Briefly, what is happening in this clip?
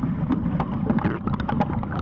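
Muffled water noise heard through a submerged camera: a steady low rumble of water moving around the camera, with scattered sharp clicks and knocks.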